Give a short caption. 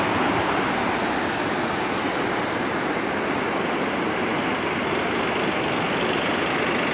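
Steady rushing noise of a swollen, muddy river.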